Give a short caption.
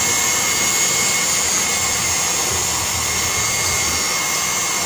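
Electric heat gun blowing hot air onto carbon-fibre vinyl wrap, a steady rushing fan noise with a thin high whine.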